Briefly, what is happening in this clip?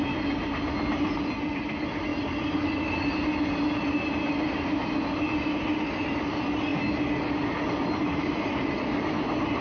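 Long string of loaded railroad flatcars rolling past close by.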